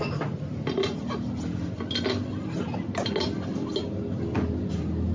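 Metal parts clinking and tapping against a bare three-cylinder tractor engine block as a hand works inside its cylinder bores: a series of irregular sharp metallic clinks, some with a short ring.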